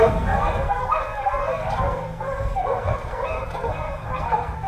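A pack of hunting hounds baying as they run a fox, many voices overlapping without a break.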